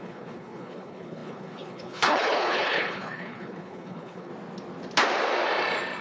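Two revolver shots about three seconds apart. Each sharp crack is followed by about a second of echo dying away in the enclosed indoor range.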